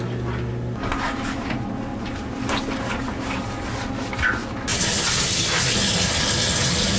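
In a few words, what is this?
water tap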